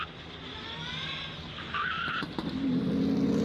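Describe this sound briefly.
Ford SuperVan 4's electric motors whining in repeated rising sweeps as the van slides and spins its tyres, with tyre skid noise.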